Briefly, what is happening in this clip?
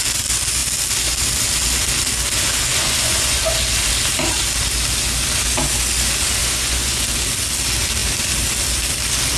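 Skirt steak sizzling on a stainless steel teppanyaki griddle.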